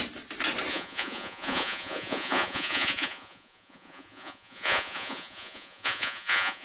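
Cardboard rustling and hard knocks of ribbed black plastic grille panels being lifted and shifted among cardboard boxes. There is a sharp knock about four and a half seconds in and a quick string of knocks near the end.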